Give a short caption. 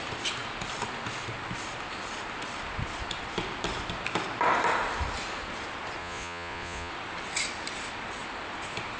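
Small steel moulding trowel scraping and smoothing packed moulding sand in a mould flask, in short irregular strokes.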